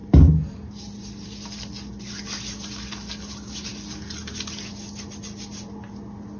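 A single low thump, then several seconds of faint rubbing: skin being rubbed to take off self-tan with a tan-remover mousse.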